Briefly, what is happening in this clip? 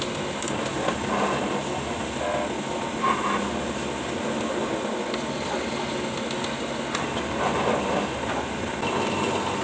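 Benchtop drill press running steadily while drilling holes through a string-trimmer head plate, with a few sharp clicks along the way.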